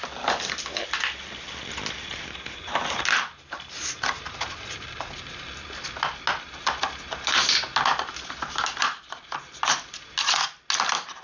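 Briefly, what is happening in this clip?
A dog nosing and pawing at a plastic treat puzzle on a wooden floor: irregular clicks, knocks and scrapes as the plastic tiles and pegs are pushed, slid and knocked about, mixed with crunching sounds.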